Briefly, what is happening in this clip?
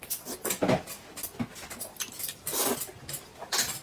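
Repeated slurps of noodles from a bowl of noodle soup, some in quick pairs, with smaller chewing and mouth noises between them.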